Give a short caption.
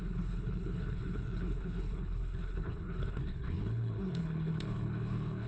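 Motorcycle engine running on the road.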